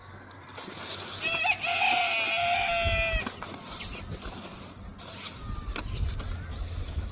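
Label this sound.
rooster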